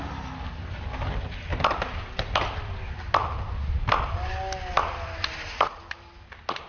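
Skateboard wheels rolling on concrete with a low rumble that fades out about two-thirds of the way through, cut by a series of sharp, irregular clacks and a few short ringing tones.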